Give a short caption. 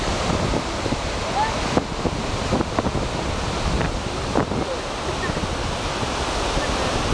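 Salto de Eyipantla waterfall and the rapids below it: a steady, even rush of falling and churning water.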